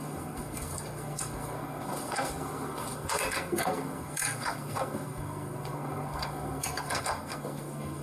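Irregular sharp metallic clicks and clinks of an open-end spanner working the seat-post clamp bolt of a GRAPHIS GR-16 children's bicycle as the saddle is clamped partway, not yet fully tightened. The clicks come in small clusters around the middle and near the end, over a low steady hum.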